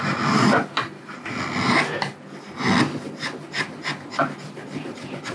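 Freshly sharpened chisel paring shavings off the edge of a wooden block: a series of short scraping strokes, about one to two a second. The cut goes basically effortless, the sign of a keen edge.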